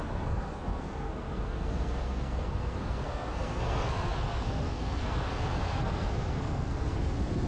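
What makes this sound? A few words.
car road noise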